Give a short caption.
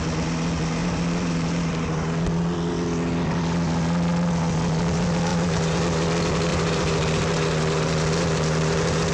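1984 Evinrude 90 hp two-stroke V4 outboard, freshly rebuilt with new pistons and bearings, running out of the water.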